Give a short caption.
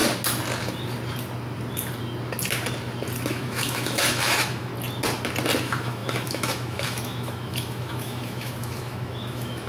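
Metal fork and spoon clicking and scraping against a plastic takeaway food container in irregular taps, over a steady low hum.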